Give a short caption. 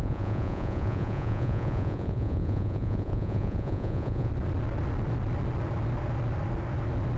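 Loud, steady low rumble of wind buffeting an outdoor webcam microphone, pushing the level close to distortion.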